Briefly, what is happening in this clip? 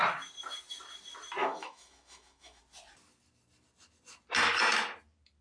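Small wire brush scrubbing the cast-iron body of an antique iron, a dry rasping scrape in quick back-and-forth strokes.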